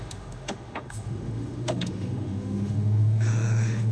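A few light clicks from hand tools at a car jack, then the low steady engine hum of a nearby motor vehicle that grows louder through the second half, with a brief hissing rush near the end.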